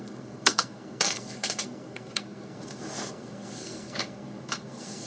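Computer keyboard keys pressed one by one, irregular separate clicks, to get from the boot screen into the BIOS setup. A faint steady hum runs underneath.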